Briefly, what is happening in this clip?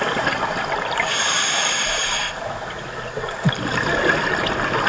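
A scuba diver breathing through a regulator underwater.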